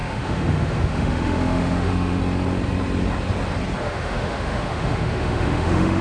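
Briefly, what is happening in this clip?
Side-by-side ATV engine running as it is driven over a dirt road, mixed with wind buffeting the microphone and road rumble.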